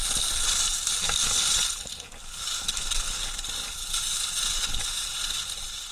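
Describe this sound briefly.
Skis carving on hard, groomed snow.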